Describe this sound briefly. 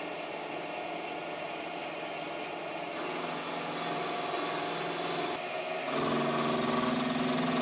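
Metal tools clinking and knocking as they are handled.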